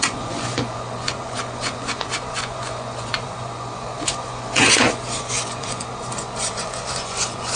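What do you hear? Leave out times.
Light clicks and rubbing from a baitcasting reel's frame and small parts being handled.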